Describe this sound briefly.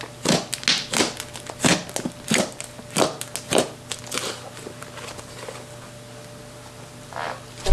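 Fluffy slime being squeezed, stretched and folded by hand.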